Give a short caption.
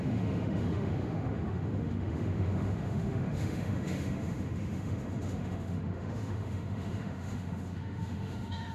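A double-stack freight train rolls past, its wheels and cars rumbling and rattling.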